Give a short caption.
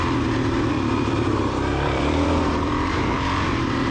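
Suzuki DR-Z400 dual-sport motorcycle's single-cylinder four-stroke engine running while riding, its note rising and falling with the throttle.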